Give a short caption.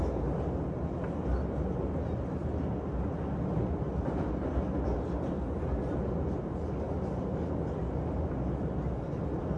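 Moskva-2020 metro train running between stations, heard from inside the passenger car: a steady rumble of wheels and running gear with a few faint clicks.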